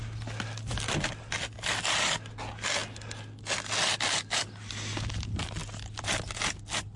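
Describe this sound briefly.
Asphalt T-lock shingles scraping and rustling as they are slid and hooked into place by hand on a roof deck, in repeated strokes.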